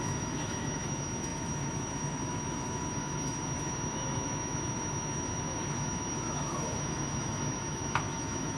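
Cleveland RTA Blue Line Breda light-rail car running along the track: a steady rumble with a thin, steady high whine over it, and two sharp clicks near the end.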